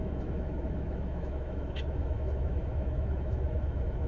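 Steady low rumble of a car heard from inside its cabin, with one brief light click about two seconds in.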